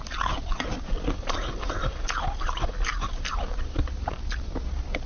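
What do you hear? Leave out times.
Close-miked mouth sounds of soft shaved 'cotton' ice being bitten and chewed: a dense, irregular run of soft crunches.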